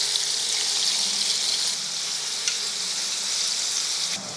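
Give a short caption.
Oil sizzling steadily around fish steaks shallow-frying in a stainless steel pan, with a few light clicks of forks against the pan as the steaks are turned over.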